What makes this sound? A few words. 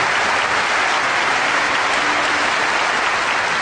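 applause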